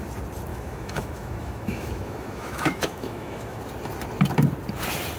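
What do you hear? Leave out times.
Plastic coolant overflow tank being pulled up and set aside: a few scattered light knocks and clunks.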